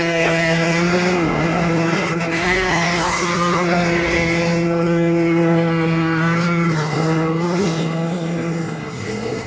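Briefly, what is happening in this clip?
Several motocross bikes' engines running hard around the track together, one holding a steady high note while others rev up and down as they pass.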